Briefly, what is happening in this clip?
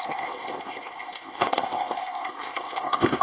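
Underwater scuba breathing.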